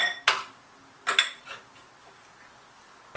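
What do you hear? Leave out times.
A 3-ton hydraulic floor jack being pumped by its handle to lift the vehicle.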